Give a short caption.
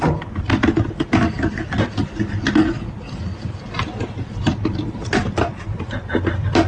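Small plastic bottle tapping and knocking against a wooden floor as a hamster grabs and tugs at it, with the hamster's light scrabbling.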